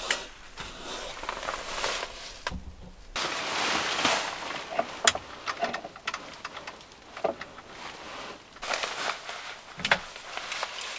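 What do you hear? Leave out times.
Rustling of a sleeping bag's fabric as someone moves inside it, with scattered sharp clicks and knocks of small things being handled.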